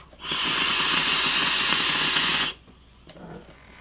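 A long draw on a sub-ohm vape atomizer fired by a Revenant Vapes Cartel 160W box mod. Air hisses steadily through the tank's airflow while the coil crackles for about two seconds, then the draw cuts off sharply and a faint exhale follows.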